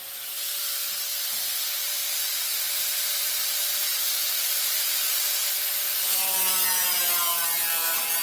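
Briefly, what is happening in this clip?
Small angle grinder with a cut-off wheel cutting through sheet metal, its motor whine wavering in pitch under load over a harsh grinding rasp.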